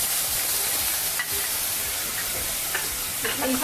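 Tomato purée and garlic paste dropped into hot mustard oil and spices in a kadhai, sizzling loudly as soon as they hit the oil and then frying steadily, with a few light clicks of the spatula stirring it.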